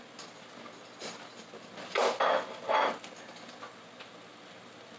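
Kitchenware clattering: a light knock, then three sharp knocks close together about two seconds in, the last one ringing briefly.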